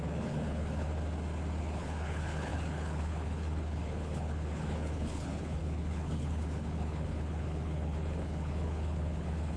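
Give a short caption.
Van Hool AG300T trolleybus's auxiliary diesel engine running as the bus drives, heard from inside the passenger cabin.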